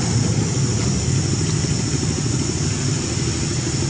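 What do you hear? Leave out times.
A motor engine running steadily, its low hum drifting slightly in pitch, over a steady high hiss.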